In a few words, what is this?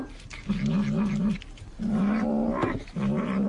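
cat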